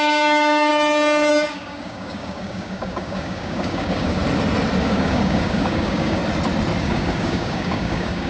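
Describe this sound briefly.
Air horn of a Bangladesh Railway ALCO diesel locomotive blowing long warning blasts to clear people off the track.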